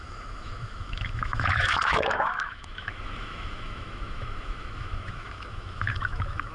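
Seawater sloshing and lapping against a camera held at the water's surface. About one and a half seconds in, a small wave surges past in a loud splash lasting about a second.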